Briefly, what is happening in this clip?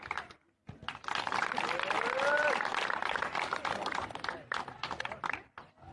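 A crowd of onlookers clapping and cheering in two bursts.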